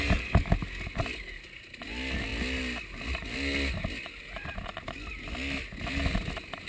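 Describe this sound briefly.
KTM 300 two-stroke dirt bike engine revving up and down continuously as it is ridden hard over rough woodland trail, with frequent knocks and clatter from the bike.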